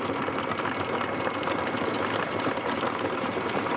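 Electric anchor windlass running to pay out the anchor chain, with a fast, even rattle of chain links through the gypsy and a faint steady motor whine.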